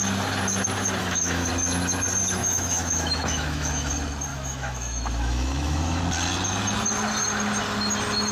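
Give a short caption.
Caterpillar D6R XL bulldozer at work, its diesel engine running steadily, over a faint high whine.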